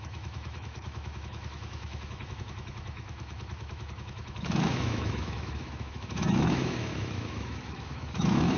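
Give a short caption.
Suzuki Grasstracker Big Boy's warmed-up single-cylinder carbureted engine idling through a DELKEVIC stainless silencer with sound-deadening added.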